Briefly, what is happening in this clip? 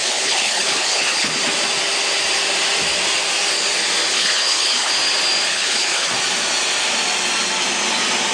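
Compact jobsite table saw running without a break as it rips thin wooden strips. Its motor whine is steady and dips briefly in pitch now and then as the blade takes load.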